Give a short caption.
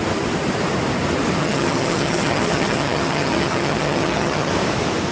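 A recording of ocean waves rolling onto a shore.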